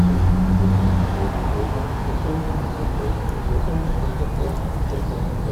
Wood St, Providence, RI, USA - Brass band playing down the street, Rhoda the puppy barking
Backyard ambience with Rhoda the puppy and a brass band playing down the street on this sunny spring Saturday afternoon. Some local car noise but it's a rare time when you can't clearly hear the nearby highway. A few loud, distorted dog barks in this recording, I don't think Rhoda liked the sousaphone very much. Recorded with Olympus LS-10 and LOM mikroUši